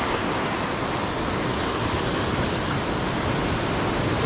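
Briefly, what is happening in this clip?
Sea surf washing and swirling among coastal rocks, a steady rushing noise, with wind buffeting the microphone.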